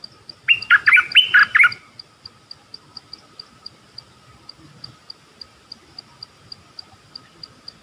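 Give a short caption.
Bulbul singing.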